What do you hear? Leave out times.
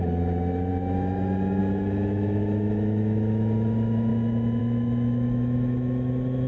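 2018 Kawasaki Z1000SX's inline-four engine under way.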